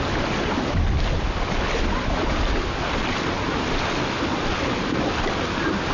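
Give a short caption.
Steady rushing noise of typhoon wind and water, with gusts buffeting the microphone.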